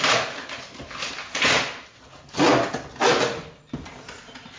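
Cardboard parcel being opened and handled by hand: about four short bursts of tearing and rustling.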